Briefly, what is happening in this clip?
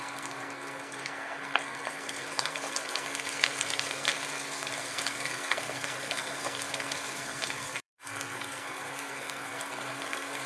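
Karayappam (unniappam) batter sizzling and crackling as it deep-fries in hot oil in the cups of an appam pan.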